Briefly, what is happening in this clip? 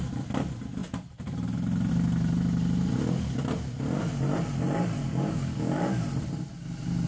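BMW R1200 GSA boxer-twin engine running through its stock muffler, which has been modified for a louder exhaust note. It idles steadily.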